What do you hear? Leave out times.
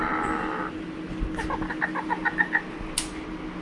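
Pet fox making short high-pitched whining calls and a quick run of chattering yips.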